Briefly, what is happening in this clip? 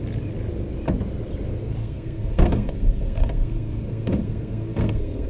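Steady low wind rumble and water lapping against an aluminium boat hull.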